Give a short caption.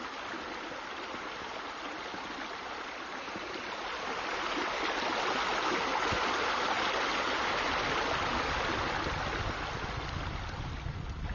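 Steady rushing and splashing of running water, like a sheer-descent waterfall spilling from a raised stone wall into a pool.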